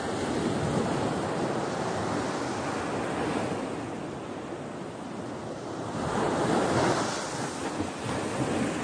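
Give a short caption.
Small ocean waves breaking and washing up a sandy beach. The surf swells and fades.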